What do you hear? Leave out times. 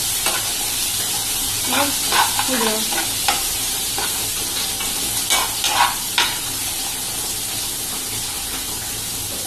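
Chickpeas sizzling as they fry in a kadhai, with a steady hiss, while a spoon stirs them. The spoon scrapes and knocks against the pan in scattered clicks.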